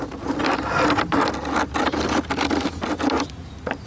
a plastic bucket full of stones. rough ones, smooths ones, dusty, clean. rummaging. writing stone sentences. tapping asymmetric rhymes. causing type three word twists. lying down a rocky lines.
Srem, Poland, 24 May 2014, 18:41